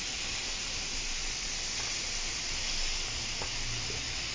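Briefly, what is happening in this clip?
Pork chops sizzling on a round electric countertop grill.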